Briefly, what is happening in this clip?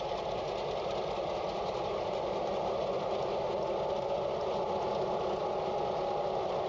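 Diesel-hauled ore train running.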